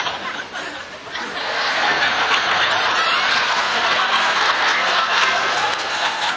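Audience laughing, many people at once, dipping briefly about half a second in and then going on steadily.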